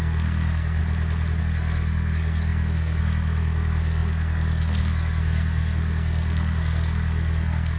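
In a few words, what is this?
boat engine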